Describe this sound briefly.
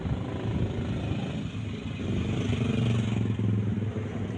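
Street traffic.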